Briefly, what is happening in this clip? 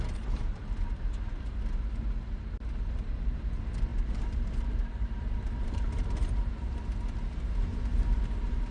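Car driving on a dirt road, heard from inside the cabin: a steady low rumble of engine and tyres.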